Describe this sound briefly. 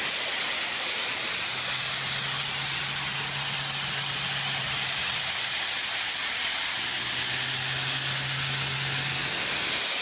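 The engine of a 1996 LeRoi 850 CFM portable air compressor running.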